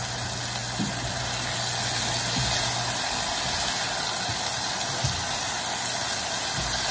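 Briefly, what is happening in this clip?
Diced apples sizzling in butter and sugar in a nonstick sauté pan as the juices cook off, stirred with a silicone spatula. There is a steady hiss.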